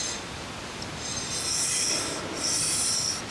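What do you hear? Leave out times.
Hardened, ground steel toolmaker's vise sliding back and forth on a flat surface under a test indicator.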